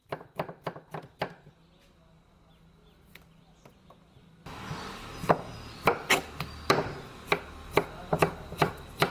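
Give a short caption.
Knife slicing tomatoes on a wooden cutting board.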